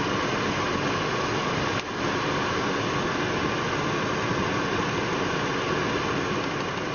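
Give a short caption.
Steady rush of a BMW E36's climate control blower pushing cold air-conditioned air, over the engine idling, heard inside the car's cabin; the blower runs without cutting out.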